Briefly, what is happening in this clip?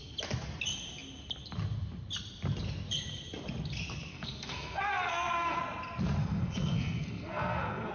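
Badminton doubles play on a wooden indoor court: sharp racket hits on the shuttlecock, footsteps, and short high squeaks of shoes, echoing in a large hall. Players' voices come in now and then.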